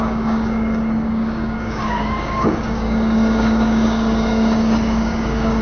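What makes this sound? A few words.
garbage truck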